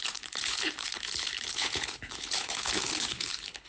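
Foil wrapper of a Panini Prizm Premier League trading-card pack crinkling and crackling as it is torn open by hand.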